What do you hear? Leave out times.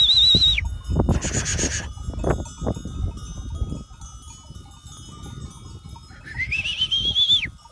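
Wind rumbling on the microphone over a flock of sheep. A few high calls that rise in pitch come through.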